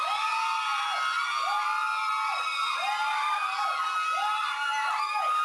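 A man's voice imitating a siren through a handheld microphone, with his hands cupped around it beatbox-style. The tone rises, holds and drops about five times, roughly once a second.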